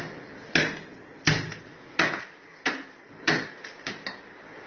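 Butcher's cleaver chopping meat, six heavy strikes at a steady pace of about one and a half a second, followed by a couple of lighter taps.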